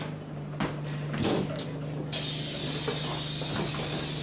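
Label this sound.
bus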